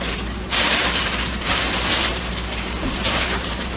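Plastic bags crinkling and rustling as bagged groceries are handled and shifted, loudest for about a second and a half starting just under a second in, then softer, irregular crackling.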